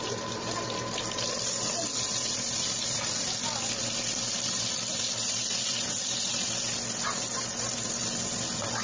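Chopped onion, garlic, celery, carrot and red pepper sizzling faintly in oil in a nonstick pan, softening without browning. The sizzle starts about one and a half seconds in, with a few light scrapes of the spatula.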